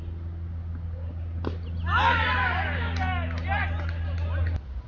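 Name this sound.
cricket bat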